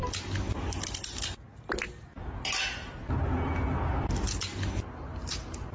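Pet nail clipper snipping a cat's claws: a series of short, sharp clicks and snips with pauses between them.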